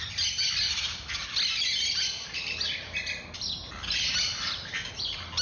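A flock of yellow-chevroned parakeets chattering, with many short high squawks overlapping one another without a break.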